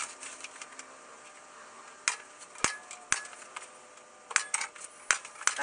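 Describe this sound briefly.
Pneumatic nail gun shots and knocks of timber being fitted.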